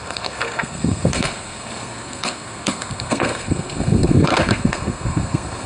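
Scattered sharp clicks and light knocks from handling work on a plywood panel, with a quick cluster of clicks about four seconds in.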